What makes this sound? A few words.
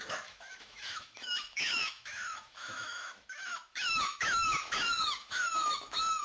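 puppy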